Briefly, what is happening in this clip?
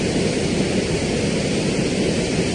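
Steady rushing of water pouring through a weir's sluice gates, an even hiss with no distinct tones.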